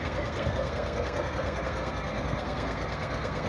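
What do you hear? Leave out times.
Caterpillar crawler bulldozer's diesel engine running as the machine drives off a low-bed trailer and moves away along the road.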